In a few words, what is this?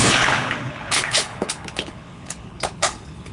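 rifle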